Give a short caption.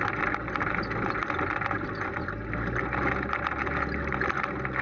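Polaris RZR side-by-side engine running steadily as the machine crawls over a rocky forest trail, with frequent knocks and rattles from the bumps.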